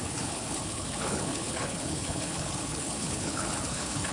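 Beef cubes and sliced garlic sizzling steadily on a hot round griddle plate, a continuous crackling hiss of fat and juices frying.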